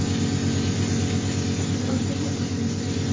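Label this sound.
hiss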